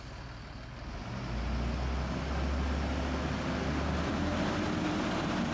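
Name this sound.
garbage truck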